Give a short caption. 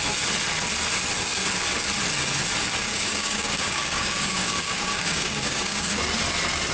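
Wire-feed welder arc crackling steadily while welding steel.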